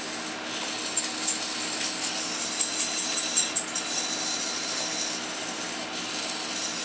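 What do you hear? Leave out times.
Two continuous-rotation hobby servos running, a steady gear-motor whir whose upper hiss thins and returns several times as tilting the accelerometer board changes their drive.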